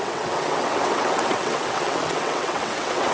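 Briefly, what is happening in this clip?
Heavy rain pelting a car's roof and windscreen, heard from inside the car as a dense hiss of drops.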